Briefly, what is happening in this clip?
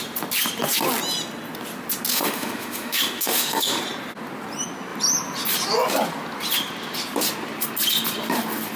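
A tennis rally on a hard court: sharp, irregular pops of racquets striking the ball and the ball bouncing, with the players' footsteps.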